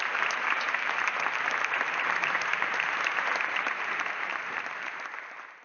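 Audience applauding steadily, a dense patter of many hands clapping, fading out about five and a half seconds in.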